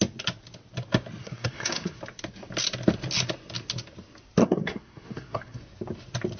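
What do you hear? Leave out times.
Runs of rapid clicks and scraping from a hand tool backing out the self-tapping screws that hold the ignition module to a Partner 352 chainsaw's plastic housing.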